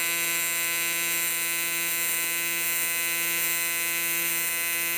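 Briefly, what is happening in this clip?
AC TIG arc from an R-Tech 261 AC/DC inverter welder buzzing steadily as it runs a bead on aluminium plate on the easy-set mode.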